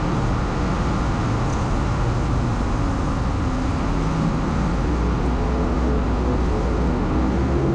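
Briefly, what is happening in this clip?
Steady drone of a single-engine light aircraft's piston engine and propeller in flight, heard from inside the cockpit, with a constant rush of air noise over it.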